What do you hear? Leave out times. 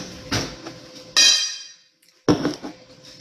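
Kitchen handling noise: dishes knocking.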